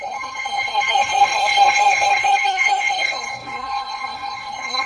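NOAA weather radios sounding a severe thunderstorm warning alert: a steady high warning tone held throughout, with a fast pulsing alarm beep over it that stops near the end.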